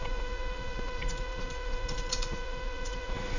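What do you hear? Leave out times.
A steady electrical hum with a high whine in it, and faint, scattered clicks of a computer keyboard as a command is typed.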